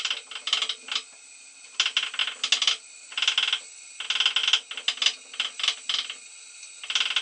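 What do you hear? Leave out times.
Kitchen knife chopping on a wooden cutting board.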